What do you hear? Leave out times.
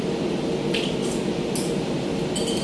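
Spoons and forks clinking and scraping on plates as two people eat: scattered light clinks, a couple of them louder, over a steady low hum.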